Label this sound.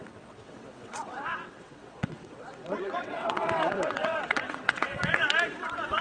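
shouting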